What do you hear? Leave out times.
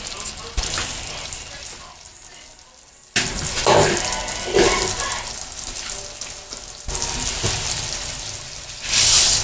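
Pan of pilchards frying and sizzling as an egg is added.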